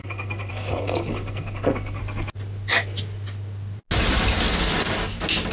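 A stainless-steel electric kettle switched on: a low steady electric hum with a couple of light clicks. About four seconds in, a loud steady rush of running water takes over.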